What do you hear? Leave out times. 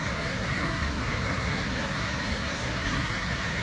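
Empty car-transporter freight train hauled by a DB class 111 electric locomotive passing on the tracks, its wheels rumbling and clattering over the rails.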